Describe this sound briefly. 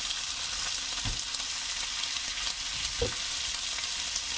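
Raw chicken pieces sizzling and spattering in hot oil in a wok as they are added one at a time, the meat still icy from freezing. A steady hiss, with a few soft knocks along the way.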